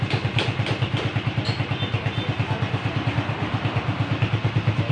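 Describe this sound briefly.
Racal 150 enduro motorcycle's single-cylinder engine idling steadily, with an even, quick exhaust pulse.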